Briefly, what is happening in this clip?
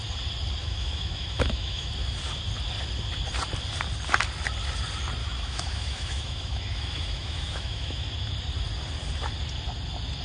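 Outdoor ambience: a steady high-pitched insect chorus over a low rumble, broken by scattered sharp clicks and snaps.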